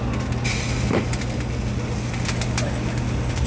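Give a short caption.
Light clicks and clinks of raw pork belly slabs and wire baskets being handled on a rotisserie grill drum.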